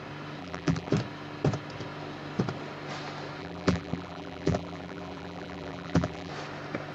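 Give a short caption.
Computer keyboard keystrokes: about ten separate clicks at uneven intervals over a faint steady hum.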